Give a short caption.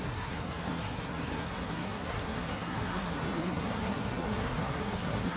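Steady, unbroken hum of distant road traffic, with a low drone underneath.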